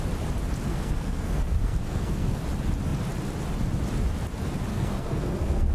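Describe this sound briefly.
Heavy rain falling steadily in a thunderstorm.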